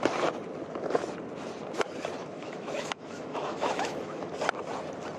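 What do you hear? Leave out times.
Irregular clicks and scraping from fishing tackle being handled, a rod, spinning reel and chum ladle, over steady wind noise.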